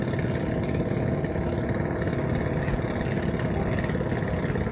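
Steady hum of an engine running at a constant speed, with a faint even tone held through it.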